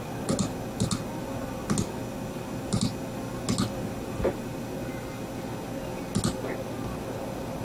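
Scattered sharp clicks at a computer, like keys and a mouse button, several coming in quick pairs, over near-silent room tone.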